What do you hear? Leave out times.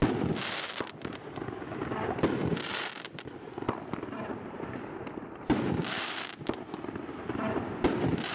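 Dominator DM502 'Living Dead' 500-gram fireworks cake firing its 1.5-inch shells.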